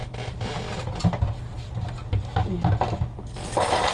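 Thin steel craft cutting dies clinking against each other as they are handled and set aside, with a few separate sharp clicks and a brief rustle near the end.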